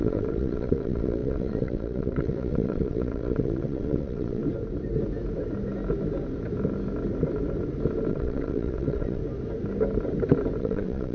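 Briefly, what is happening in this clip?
A 4x4 driving slowly along a muddy, rutted green lane: steady low engine and tyre rumble, with a few brief knocks from the rough track.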